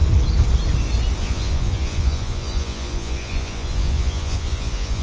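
Wind on the microphone, a low uneven rumble, with faint scattered bird chirps from the trees.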